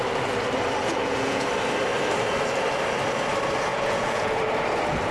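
Interior running noise of a Seibu 6000 series electric train car in a subway tunnel: a steady wheel-on-rail rumble with a faint steady tone from the traction equipment over it.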